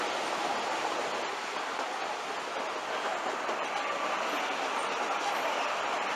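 Running noise of a narrow-gauge train heard from inside a moving carriage: a steady noise of wheels on the rails.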